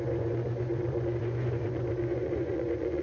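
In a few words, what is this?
engine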